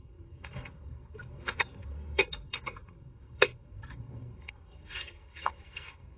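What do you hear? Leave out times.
Open-ended steel spanner clinking against chrome angle-valve fittings while the braided hose nuts are tightened: irregular sharp metal clicks, a few of them ringing briefly.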